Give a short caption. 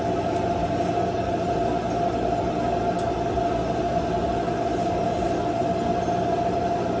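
Steady machine drone of equipment running inside a food trailer, with a constant mid-pitched whine over a low rumble.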